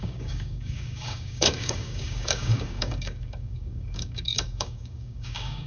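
Scattered light clicks and taps of an air-intake tube and blue silicone coupler being handled and fitted by hand, the sharpest about one and a half seconds in, over a steady low hum.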